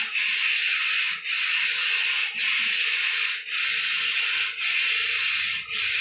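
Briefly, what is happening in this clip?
Saree rolling machine running.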